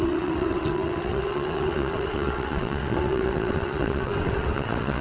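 Keikyu New 1000 series electric train running, heard from inside the front car: rumble of wheels on rail with the whine of its Toyo Denki IGBT VVVF inverter drive and traction motors, slowly rising in pitch.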